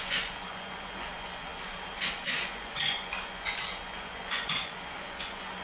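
Spoons and forks clinking and scraping against plates as people eat, in scattered short clicks that come thickest between about one and a half and four and a half seconds in.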